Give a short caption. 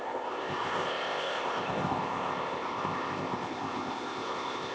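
Airbus A320-232's IAE V2500 turbofan engines at approach power as the airliner descends on short final with its gear down: a steady rushing hum with a faint whine, slowly getting louder.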